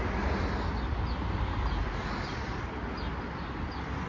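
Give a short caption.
Road traffic ambience: cars going by on the road beside the pavement.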